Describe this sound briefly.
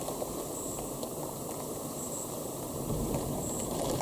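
Steady rain hiss during a night thunderstorm.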